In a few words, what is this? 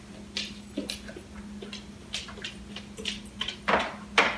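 dog claws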